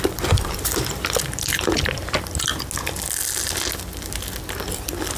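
Biting into and chewing a pastry, with scattered crunchy crackles and a brief rustle of wrapping a little past halfway.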